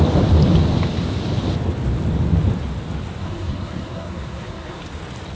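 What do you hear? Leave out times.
Rain falling steadily on a wet driveway and its puddles.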